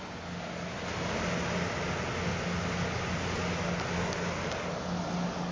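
Frigidaire 15,000 BTU window air conditioner running: its fan blows air with a steady rushing sound over a low hum. The rushing grows louder about half a second in and eases back near the end.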